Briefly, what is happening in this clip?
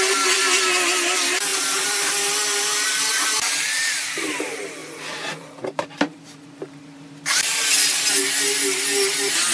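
Handheld angle grinder with a sanding disc sanding pine boards: a sharp knock.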